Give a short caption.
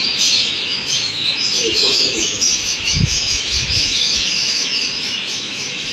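Continuous chirping and chattering of many caged small parrots, budgerigars and cockatiels among them, in a breeding aviary: a dense layer of short high tweets.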